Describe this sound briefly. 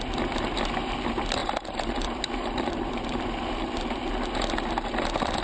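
Continuous wind rush and tyre noise on a mountain bike riding fast downhill on a loose gravel track, recorded by a camera on the bike.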